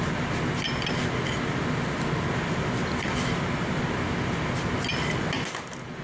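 Knife cutting a tomato on a ceramic plate, the blade clinking against the plate a few times, over a steady low rumble that drops away near the end.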